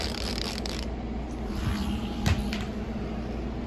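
Rustling handling noise in the first second, then a single sharp click or tap about two and a half seconds in.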